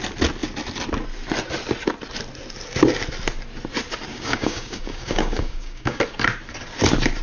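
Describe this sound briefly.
Hands working open a package: scraping, tearing and crinkling of the packaging with scattered sharp knocks and clicks.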